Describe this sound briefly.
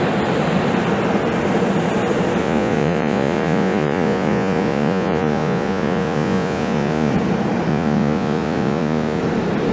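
A USAF CV-22 Osprey tiltrotor's turbines running steadily on the ground, a constant whine-and-rush with a low hum.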